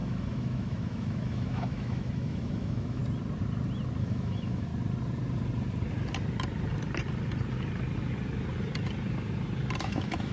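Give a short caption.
Small boat engine running at a steady pace, with scattered sharp clicks and knocks over it.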